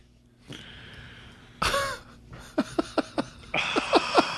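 People laughing in quick repeated bursts, starting about one and a half seconds in and growing fuller near the end.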